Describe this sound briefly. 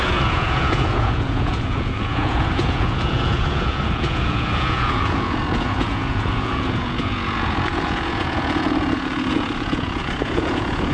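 Dirt bike engine running at low trail speed, its revs rising and falling as the rider throttles along the singletrack.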